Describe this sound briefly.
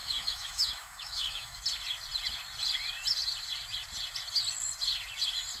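Many small birds chirping, a dense continuous chatter of short chirps with a few higher whistled calls now and then.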